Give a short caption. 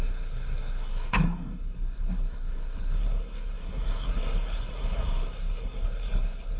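Farm loader's engine running with a steady low rumble, its note rising and falling briefly a couple of times, with a few sharp knocks and clanks.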